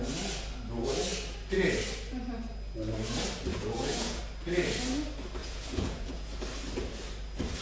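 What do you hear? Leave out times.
Swishing and rubbing of bare feet and cotton martial-arts uniforms on a training mat as pairs grapple, several short swishes over indistinct murmured talk.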